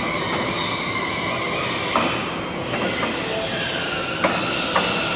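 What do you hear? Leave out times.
Metal squealing and whining from a guillotine paper cutter while its knife is being fitted.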